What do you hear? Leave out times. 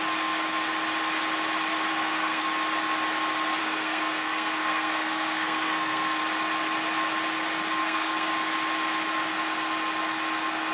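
Steady cabin noise of a truck driving on a wet, slushy road.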